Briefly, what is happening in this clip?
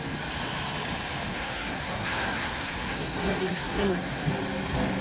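Steam locomotives working close by: a steady hiss of steam and the rumble and clank of a train rolling slowly past on the adjacent track.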